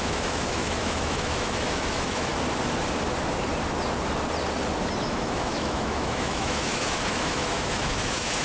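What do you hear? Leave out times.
Wind blowing steadily through reeds and trees.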